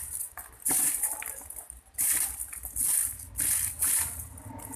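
Styrofoam (expanded polystyrene) pieces being squeezed and crumbled by hand in a plastic bowl: a series of short, scratchy squeaking rubs, about one a second.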